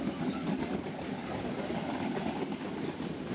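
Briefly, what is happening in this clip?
CPTM Série 1700 Mafersa electric multiple unit passing close by, its wheels clattering rhythmically over rail joints.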